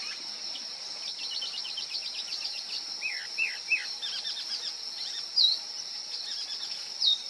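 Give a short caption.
A small songbird calling in repeated groups of quick, high, down-slurred chirps over the steady high drone of insects.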